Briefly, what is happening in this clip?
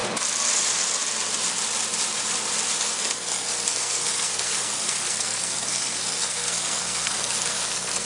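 Vincent VS8 8-inch shredder running: its electric motor hums steadily while the rotor spins through the teeth of a stationary comb, shredding soaked raw pistachios.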